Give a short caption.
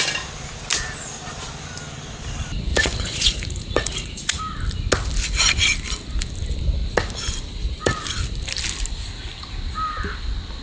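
Knife chopping raw mutton on a chopping block.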